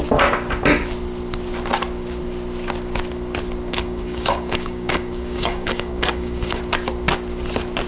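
A deck of tarot cards being shuffled by hand, overhand. The cards slide and tap together in quick, irregular soft clicks, the loudest right at the start.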